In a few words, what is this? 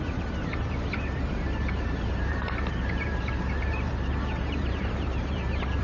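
bird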